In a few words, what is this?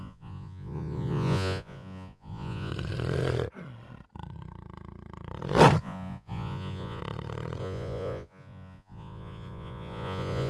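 jaguar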